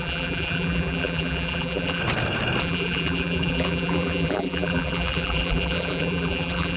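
A pitched baseball smacking into a catcher's mitt once, a single sharp pop about four and a half seconds in, over a steady outdoor hiss with a few faint small clicks.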